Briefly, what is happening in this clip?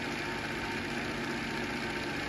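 Home-movie film projector running: a steady, unchanging mechanical noise from its motor and mechanism, with a low hum.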